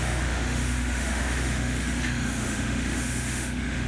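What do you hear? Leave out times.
JCB ride-on tandem roller's engine running steadily as the roller drives over loose slag to compact it.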